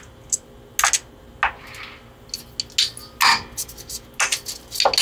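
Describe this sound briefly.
Wire cutters snipping the excess ends of steel guitar strings at the tuning pegs, with handling clicks against the headstock: a series of sharp, irregular snaps and clicks.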